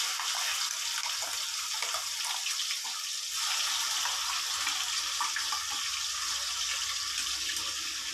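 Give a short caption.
Tomato and roasted-onion paste sizzling in hot oil in a pan, a loud steady hiss with fine crackles that slowly dies down as the paste fries.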